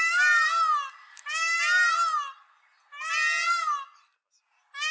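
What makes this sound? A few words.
peacock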